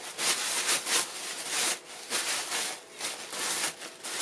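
Crumpled, already-used wiping paper rustling as it is rubbed over a lacquered wooden bowl, in repeated strokes about once a second. This is the rough first wipe that takes the surplus urushi lacquer off the bowl after its first, wood-sealing coat.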